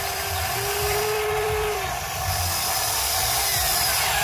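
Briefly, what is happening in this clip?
Huina 580 RC excavator's electric motors whining in short, repeated spurts as the arm and bucket dig into soil.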